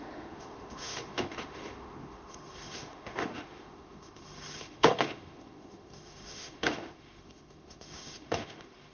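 Cardstock postcards handled and shown one after another: soft paper rustles and a few light taps, the sharpest about five seconds in.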